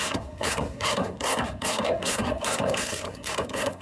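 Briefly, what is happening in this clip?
Hand ratchet with socket and extension undoing a rear shock absorber's lower mounting nut.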